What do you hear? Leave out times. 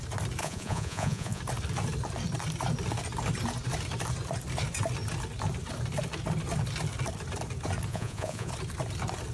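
Hoofbeats of a Gelderlander horse being driven in harness.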